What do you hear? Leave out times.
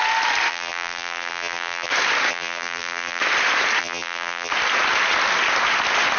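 Studio audience applauding steadily.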